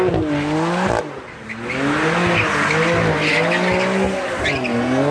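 Car engine revving up and down hard while the convertible spins its tyres in donuts on a wet road, with the hiss of tyre slip and water spray. The revs drop briefly about a second in, then climb and waver again.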